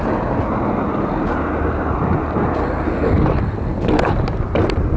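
BMX bicycle rolling along asphalt: a steady rush of tyre and wind noise, with two sharp clacks about four and five seconds in.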